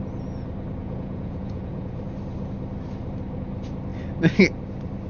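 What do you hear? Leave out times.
City bus running, a steady engine hum heard inside the passenger cabin.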